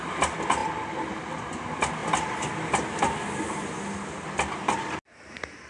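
Nuremberg U-Bahn DT1 train passing close by: a steady rumble of wheels on rails with many irregular sharp clicks and clacks. The sound cuts off suddenly about five seconds in.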